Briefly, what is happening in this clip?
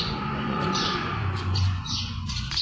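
House sparrows chirping close by: runs of quick, high chirps repeated again and again, with short breaks between runs.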